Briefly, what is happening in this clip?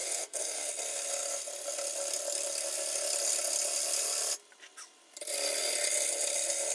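Half-inch bowl gouge with a 40/40 grind cutting wet, green black walnut on a spinning lathe, a steady scraping hiss of shavings coming off.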